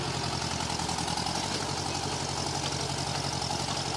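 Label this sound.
tractor engine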